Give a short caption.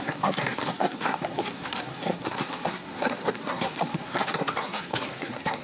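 Hooves of a led donkey clip-clopping at a walk on a gravel path, mixed with people's footsteps.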